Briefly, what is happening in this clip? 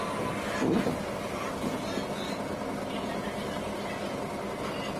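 Steady hum with a few constant tones from a small iron-core step-up transformer driven by a 12 V to 220 V inverter board that is lighting an LED bulb.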